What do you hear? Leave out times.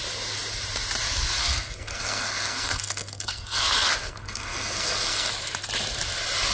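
Rustling, crinkling handling noise in several surges.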